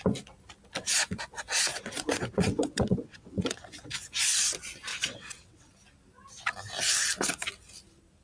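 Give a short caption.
Pages of a thick picture book being flipped quickly by hand: a run of short paper swishes and rustles with brief pauses between.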